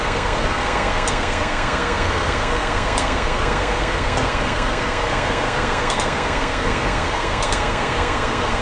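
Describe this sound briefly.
Computer mouse clicking now and then, a dozen or so short sharp clicks at irregular intervals, as surfaces are picked one by one. Under it is a steady hiss of room tone.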